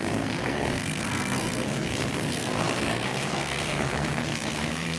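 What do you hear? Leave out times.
Dirt-bike engines revving on a motocross track, pitch rising and falling as the riders work the throttle through the turns.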